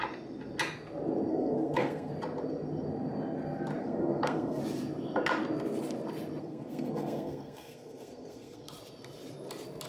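A screwdriver turning out the screws of a Homelite 150 Automatic chainsaw's plastic starter cover: faint steady scraping, with several sharp clicks of the tool against the screws and cover.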